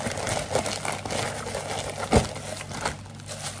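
Plastic poly mailer and plastic wrap crinkling and rustling as a hand rummages in the bag and pulls out a plastic-wrapped item, with one sharp knock a little past halfway.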